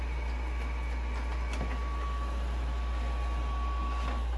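DreameBot Z10 Pro robot vacuum running with a steady high whine as it drives onto its dock, with a couple of faint clicks. Near the end the whine starts to drop in pitch as the motor winds down.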